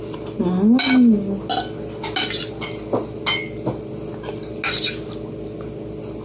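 Metal fork clinking and scraping against a ceramic plate of pasta: a handful of separate sharp clinks, spread over the first five seconds. About a second in comes a brief hummed "mm", rising then falling in pitch, the loudest moment.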